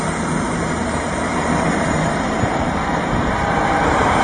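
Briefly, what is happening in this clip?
Express trains running non-stop through a station at speed, a steady rush of wheel, rail and air noise.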